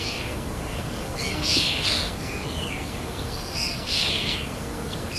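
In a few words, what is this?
birds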